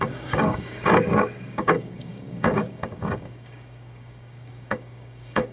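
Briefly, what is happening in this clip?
A cat biting and tugging at a knitted cotton work glove held out on a stick.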